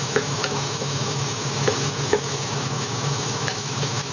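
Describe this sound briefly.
Diced carrot, ham, hot dog, chicken and onion sizzling in a hot nonstick frying pan as they are stir-fried with a wooden spatula. Short scrapes and taps of the spatula against the pan now and then cut through the steady sizzle.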